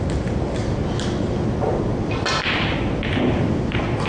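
A snooker shot: a sharp click of cue and ball about two and a half seconds in, the loudest sound, followed by a brief noisy tail, with a few fainter clicks of the balls around it.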